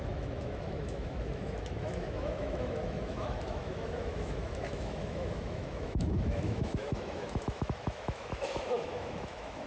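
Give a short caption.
Indistinct voices and the open hum of a large, empty stadium.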